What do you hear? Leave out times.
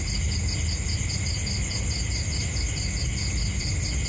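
Night insects trilling in repeated trains of quick pulses over a steady high drone.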